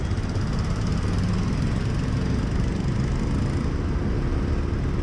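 A motorbike's engine running steadily at low speed, heard from the rider's seat.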